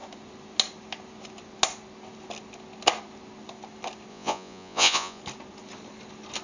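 Plastic snap-fit clips of a cordless phone base station's housing clicking and cracking as a flat screwdriver pries the case apart. The sharp clicks come about once a second, with the loudest cluster about five seconds in, over a faint steady hum.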